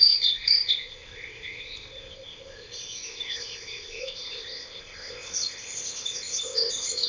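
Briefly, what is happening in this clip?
Woodland birdsong: several small birds singing.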